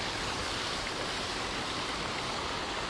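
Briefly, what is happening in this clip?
Steady rush of water pouring over a low concrete weir.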